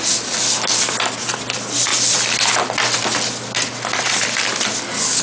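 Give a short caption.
A sheet of paper rustling and crackling as it is creased and folded by hand into a paper plane.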